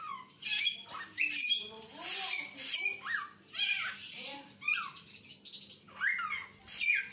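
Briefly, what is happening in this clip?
Caged male samyong songbird singing energetically in a long run of rapid, varied whistled and chattering phrases that sweep up and down in pitch, broken by a couple of short pauses.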